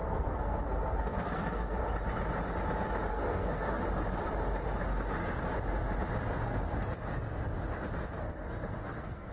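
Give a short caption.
Union Pacific diesel freight trains passing, a steady heavy rumble of locomotives and rolling railcars.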